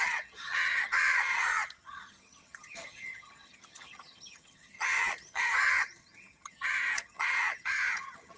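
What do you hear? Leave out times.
A flock of house crows cawing: harsh calls in quick runs of three to six, with short pauses between runs.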